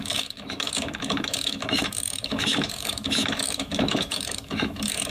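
A socket ratchet clicks in quick, irregular runs as it turns over a Honda HRM215 lawn mower engine by hand, the crankshaft working against compression. The engine, which had seized from running with no oil, now turns freely with fresh oil in it.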